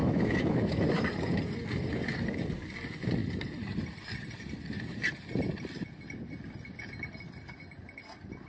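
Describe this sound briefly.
A team of draft horses pulling a disc harrow through tilled soil, with uneven metal rattling from the harness and the harrow's steel discs.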